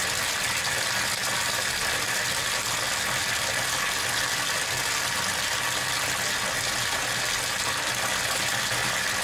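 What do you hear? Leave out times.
Bathtub faucet running steadily, a continuous even rush of water pouring into the tub.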